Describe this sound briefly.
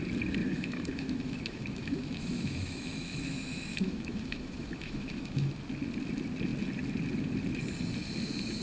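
Underwater sound on a dive.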